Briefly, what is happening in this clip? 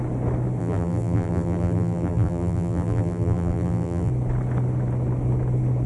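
Small motorboat's engine running at a steady pitch.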